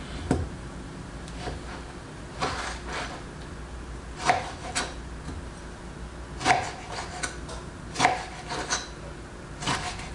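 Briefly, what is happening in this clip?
Kitchen knife cutting lemons on a cutting board.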